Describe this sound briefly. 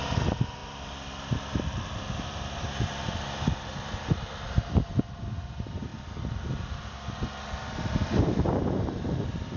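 Honda Acty kei truck's small engine idling steadily, with wind rumbling on the microphone.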